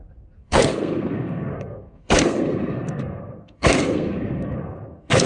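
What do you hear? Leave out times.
Budget-built AR-15 rifle firing 55-grain PPU ammunition in slow, steady semi-automatic fire.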